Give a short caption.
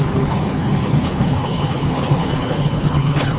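Siemens Combino Advanced tram heard from inside the car while running: a steady rolling noise and motor hum.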